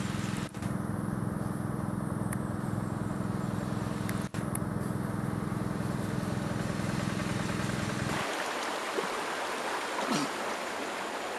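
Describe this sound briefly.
A steady low hum whose source isn't shown, broken by two brief drops.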